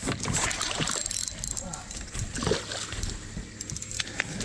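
Fabric rustling and rubbing close against the microphone, with splashing from a hooked striped bass thrashing at the surface beside the boat.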